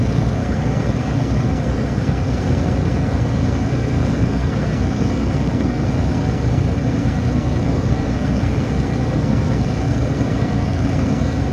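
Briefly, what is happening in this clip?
Ship's engine running steadily.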